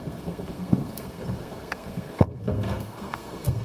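Footsteps with small knocks and clicks as someone walks through a doorway, the sharpest click about two and a half seconds in, over a steady room hum.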